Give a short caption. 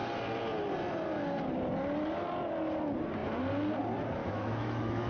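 Several stock-car engines from the over-1800 cc modified class revving hard and rising and falling in pitch, overlapping one another, as the cars race on a dirt track.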